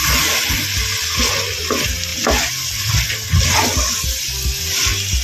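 Vegetables and curd sizzling in hot oil in a pressure cooker pan while a spatula stirs them, with a few sharp scrapes and knocks of the spatula against the pan.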